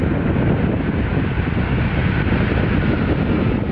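Jet engines of a four-engine Boeing 747 freighter running during the landing roll, a steady deep rushing noise with a faint steady whine above it.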